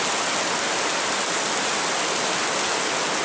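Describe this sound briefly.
Steady rain falling, an even hiss that stays the same throughout, with no thunder or separate drips standing out.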